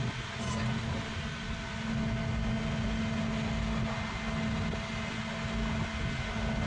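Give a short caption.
Flatbed tow truck's engine idling steadily.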